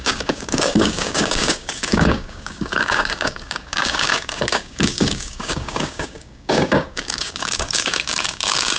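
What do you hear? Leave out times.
Packaging of a new box of hockey cards being torn open by hand.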